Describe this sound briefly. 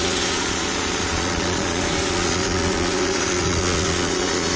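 Pressure washer running: the motor and pump hum steadily under the hiss of the spray from the wand.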